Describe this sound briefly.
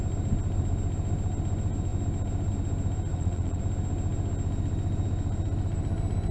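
Privileg Dynamic 6610 CN front-loading washing machine turning its drum with wet laundry.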